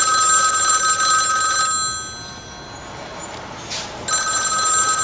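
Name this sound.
telephone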